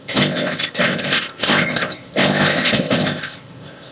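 A worn-out automotive AC compressor being turned over by hand at its clutch hub, noisy from the inside, in about four strokes that stop about three and a half seconds in. The owner takes the noise for a bearing inside the compressor that has come apart.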